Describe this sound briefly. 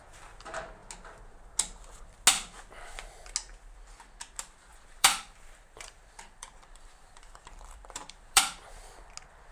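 Cylinder head bolts of a DW12 2.2 HDi diesel engine being broken loose one after another with a long bar.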